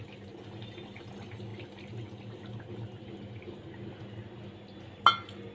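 Ground-spice water (cumin, coriander, turmeric, chilli) being poured from a bowl into hot oil around frying hilsa steaks in a kadai, the liquid bubbling in the pan. A sharp clink about five seconds in.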